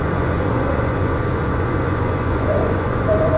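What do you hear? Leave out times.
Steady low hum and hiss of room background noise.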